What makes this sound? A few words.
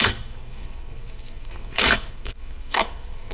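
slime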